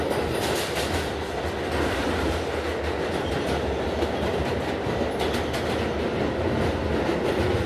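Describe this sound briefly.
Inside an R211 subway car as the train pulls out of a station: the propulsion whine climbs steadily in pitch while the train accelerates, over a constant running rumble. Later, bursts of sharp clicking come from the wheels passing over rail joints.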